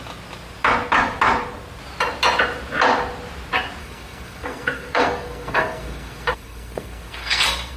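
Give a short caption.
Metal clanking and knocking as a steel trailing arm is worked into its frame bracket on a pickup's rear suspension. The knocks come in uneven clusters, some leaving a short ringing note.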